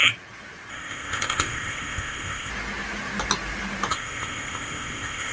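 Clicks from a computer mouse and keyboard: one loud click shortly after the start, then a handful of quieter clicks in small clusters.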